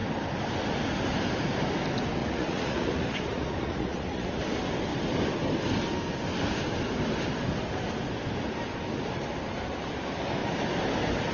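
Ocean surf breaking and washing over a rock ledge: a steady, continuous rushing noise.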